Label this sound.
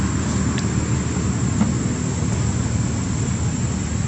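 ambient noise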